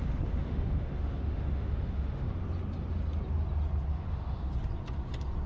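Heavy truck's diesel engine running at low revs, heard from inside the cab while the lorry manoeuvres slowly: a steady low rumble.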